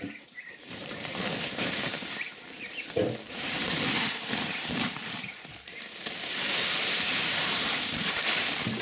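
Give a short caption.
Plastic feed sack rustling and pellets of compound feed pouring into a galvanized metal tub.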